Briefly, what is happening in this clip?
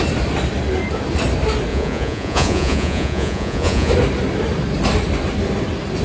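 Freight train cars rolling past: a heavy rumble with repeated sharp clacks of wheels over rail joints.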